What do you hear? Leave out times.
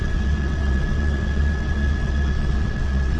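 Cabin noise of a news helicopter in flight: a steady low pulsing rotor beat under a constant high whine.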